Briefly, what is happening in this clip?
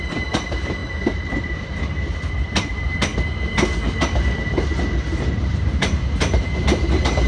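Class 387 Electrostar electric multiple unit running past at close range.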